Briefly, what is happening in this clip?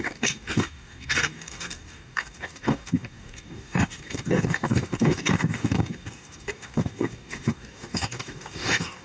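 Scattered clicks, knocks and rattles of tools and parts being handled during engine strip-down.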